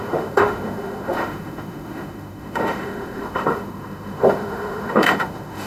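Jukebox record-changing mechanism working: irregular mechanical clicks and clacks, a sharp one about half a second in and the loudest about two-thirds of the way through, over a faint steady motor hum.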